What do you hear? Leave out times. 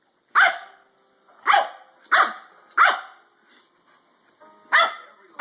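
Shih tzu barking sharply, about eight short barks in uneven bunches, at a hand reaching to touch her; she doesn't want to be touched.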